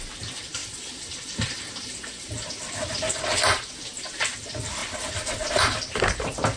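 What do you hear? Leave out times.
Paring knife chopping an onion on a glass cutting board: sharp clicks of the blade striking the board.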